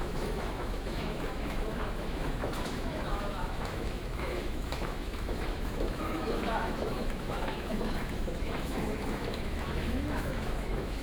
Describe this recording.
From the station platform, Through the flyover, To the station exit, Use vending machines in the lobby